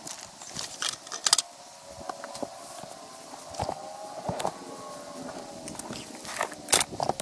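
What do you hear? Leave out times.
Grass clippings tipped from a plastic bin onto a compost pile.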